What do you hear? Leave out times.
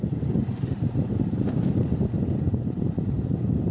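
Motorcycle riding along a street: the engine running steadily under a dense rush of wind noise on the microphone.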